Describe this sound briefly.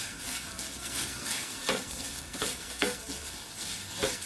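Gloved hand tossing cubed cucumber with seasoning in a glass bowl.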